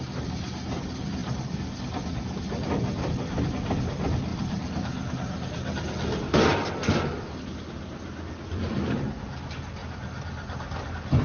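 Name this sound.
grain auger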